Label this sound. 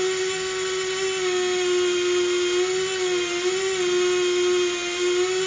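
pipe beveling machine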